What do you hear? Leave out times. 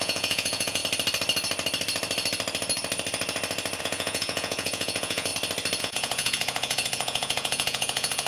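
Corded electric jackhammer breaking up an old concrete floor slab in runs of steady rapid hammering.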